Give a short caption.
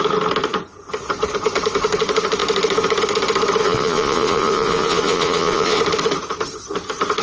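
Small horizontal model steam mill engine running fast and smoothly on steam, with no banging, giving a rapid, steady beat of exhaust and working parts.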